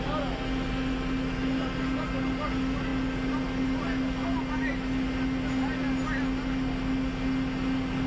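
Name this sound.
ship engine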